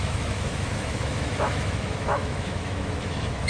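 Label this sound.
freight train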